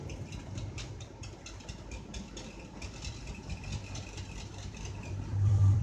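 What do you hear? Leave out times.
Running noise heard inside a moving passenger train.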